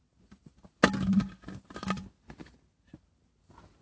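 Handling noise: a sudden burst of rustling and knocking about a second in, lasting about a second, followed by scattered light clicks.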